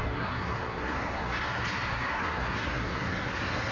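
Steady indoor ice-rink noise during hockey play, a broad hum of skates, players and arena, with two short sharp clacks about one and a half seconds in.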